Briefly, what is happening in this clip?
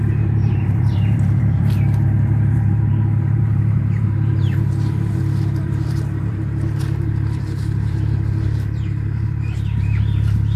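Steady low motor hum.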